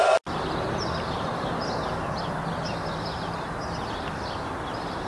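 A steady electrical hum for about half a second, cut off abruptly. Then faint outdoor ambience with small birds chirping now and then.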